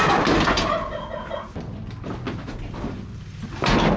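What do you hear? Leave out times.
Old barn ceiling material (boards, MDF and drywall) being pried off the joists with a bar and crashing down. It comes in two bouts of clattering debris.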